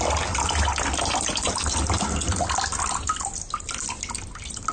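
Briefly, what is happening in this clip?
Old antifreeze pouring from the motorcycle's water-pump drain hole into a container as the coolant is drained for replacement.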